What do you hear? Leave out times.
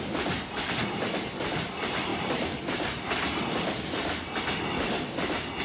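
Container wagons of a long freight train passing at speed, the wheels clattering loudly and rapidly over the rail joints.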